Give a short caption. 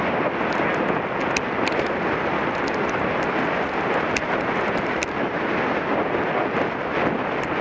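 Wind rushing over the microphone of a camera mounted on a racing bicycle at speed, rising and falling, with frequent sharp clicks and knocks from the bike and mount over the road.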